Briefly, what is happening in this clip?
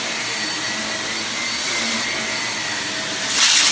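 Bagless upright vacuum cleaner running steadily as it is pushed over a rug, with a constant motor hum and whine.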